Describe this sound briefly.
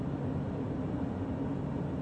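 Turboprop airliner's engine and propeller droning steadily, heard from inside the cabin.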